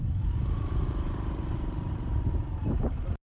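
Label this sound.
motorcycle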